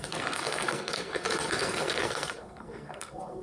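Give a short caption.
A plastic chip bag crinkling as a hand rummages in it, mixed with crunching as potato chips are bitten and chewed, in irregular bursts with short pauses.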